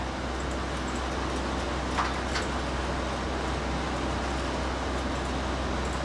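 350 small-block Chevy V8 with a long-duration hydraulic flat-tappet camshaft running under load during a dyno pull, a steady engine noise heard from the control room through the dyno cell window.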